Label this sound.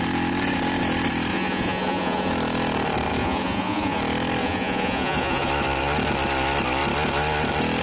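two-stroke engine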